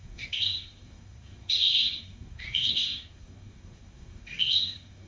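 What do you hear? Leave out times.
Bulbul at a nest of naked, newly hatched chicks: five short chirping calls, irregularly spaced.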